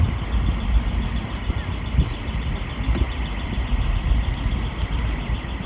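Outdoor ambience: a steady low rumble with a fainter hiss above it and a faint, evenly repeating high patter, with no single clear event standing out.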